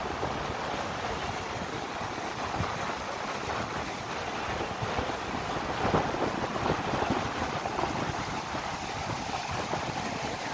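Sea surf: waves breaking and foam washing up over wet sand in a steady wash of noise that swells briefly about six seconds in, with wind buffeting the microphone.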